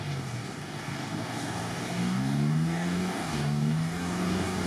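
Toyota Land Cruiser 70-series 4x4 engine revving as the truck drives into deep water, the pitch climbing twice, over water splashing around the wheels.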